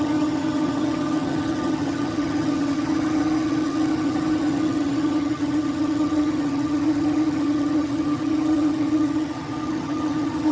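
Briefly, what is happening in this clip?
Doosan VCF 850LSR machining centre running.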